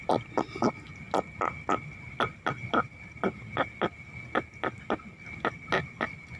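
A run of sharp clicks or taps, about three a second and unevenly spaced, over a steady thin high-pitched whine in the background.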